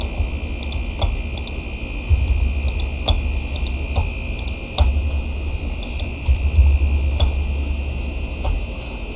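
Irregular clicks and taps from a computer mouse and keyboard, one every second or so, over a low steady background rumble.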